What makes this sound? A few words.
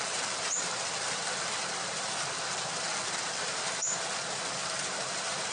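thunderstorm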